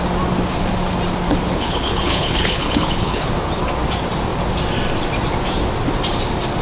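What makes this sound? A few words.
bird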